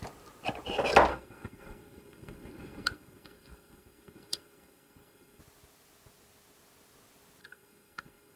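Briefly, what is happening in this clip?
Scattered small clicks and rustles from hands working a diode laser module while the threaded air-assist fitting is screwed into it.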